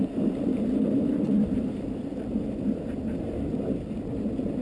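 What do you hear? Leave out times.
Dogsled moving along a packed snow trail behind a husky team: the steady, low rushing and scraping of the sled over the snow.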